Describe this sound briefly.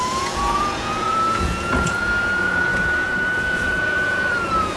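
A siren wailing slowly.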